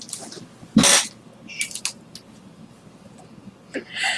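Foil Pokémon booster pack crinkling and clicking as it is handled and torn open, in short scattered bursts, with a louder one about half a second in and a hissy rustle about three and a half seconds in.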